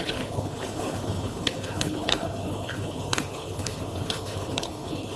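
Plastic milk packet crackling with sparse, irregular sharp clicks as it is squeezed to pour milk into a pan.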